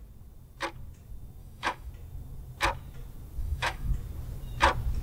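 A clock ticking, one sharp tick each second, over a faint low rumble.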